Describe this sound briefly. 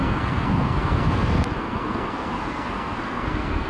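Airbus A350 jet engines at takeoff power, a steady deep rumble heard from beside the runway. Wind buffets the microphone throughout.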